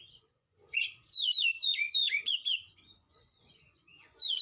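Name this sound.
magpie-robin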